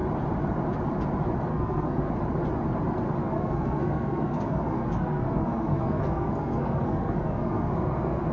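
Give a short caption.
Steady airliner cabin noise in cruise flight: a constant rumble of engines and rushing air, with a few faint light clicks now and then.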